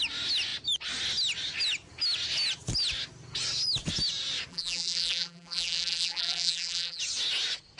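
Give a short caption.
Mongoose lure call.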